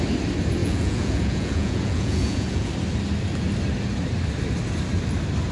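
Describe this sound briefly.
Freight cars rolling past at close range: a steady rumble and clatter of steel wheels over the rail joints.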